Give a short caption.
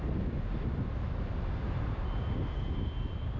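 Steady rushing, rumbling noise, heaviest in the low end.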